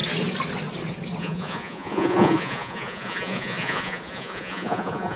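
Salt water pouring in a steady stream from a plastic tub of razor clams into a stainless steel sink, splashing on the steel.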